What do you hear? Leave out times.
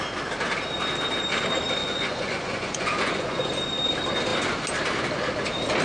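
Freight train cars rolling by on the rails.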